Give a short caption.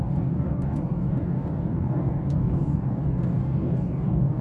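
Airliner cabin noise in flight: a steady low drone of the engines and airflow. A couple of faint clicks sit on top of it.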